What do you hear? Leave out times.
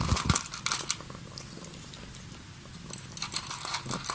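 A cat crunching dry kibble from a stainless steel bowl, in irregular bouts of quick crisp crunches with short pauses between.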